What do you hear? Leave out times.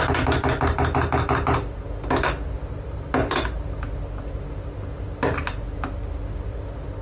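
Metal spoon clinking against a glass measuring jug while stirring liquid soap.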